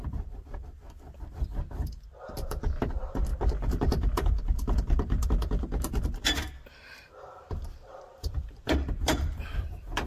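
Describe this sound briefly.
A metal hand roller is worked back and forth over asphalt-based sound deadener laid on a 2007 Chevy Tahoe's metal roof.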